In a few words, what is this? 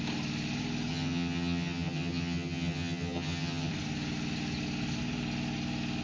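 excavator engine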